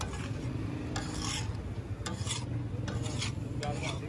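Metal spatula scraping across a flat tawa griddle in repeated rasping strokes, about two a second, as the chicken gravy is pushed off the plate. A steady low hum runs underneath.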